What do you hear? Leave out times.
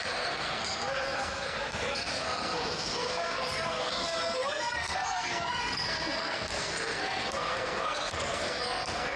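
Basketball game sounds in a large sports hall: a ball bouncing on the hardwood court amid indistinct shouts and chatter from players and spectators.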